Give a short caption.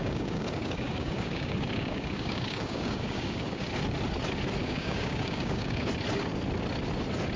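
Diesel-hauled passenger train, Class 37 locomotive 37714 at the head, running at speed as heard from an open carriage window: a steady rumble of wheels on the rails and rushing air.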